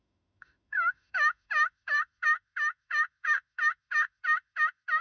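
Turkey pot call worked with a striker. After a light tick it gives a run of about thirteen evenly paced, loud hen-style yelps, roughly three a second.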